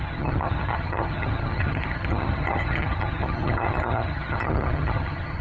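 Irregular metal clicks and clinks of a wrench working on the power steering high-pressure hose fittings as they are tightened, over a steady low rumble.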